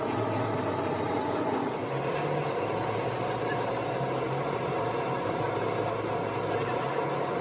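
A steady motor or engine running, its low pitch shifting slightly.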